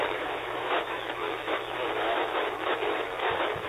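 Narrowband FM audio from a 162.4 MHz weather radio broadcast, demodulated by an RTL-SDR dongle in SDR#, heard as a harsh, crackling, telephone-narrow hiss. It sounds distorted because the receiver is slightly off frequency, as an uncalibrated dongle without a TCXO needs a ppm correction. The sound cuts off just before the end.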